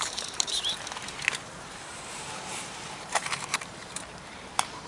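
Cats chewing dry kibble: scattered small crunches and clicks, with a quick cluster of them about three and a half seconds in.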